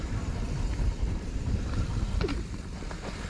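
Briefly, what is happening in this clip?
Mountain bike rolling fast down a dirt trail: a steady low rumble of tyres and wind on the microphone.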